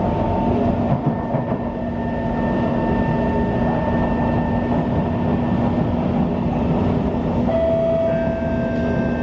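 SMRT C151 metro train running along the track, heard from inside the carriage: a loud, steady rumble with a constant hum and a few faint steady tones over it. A couple of new tones come in about seven and a half seconds in.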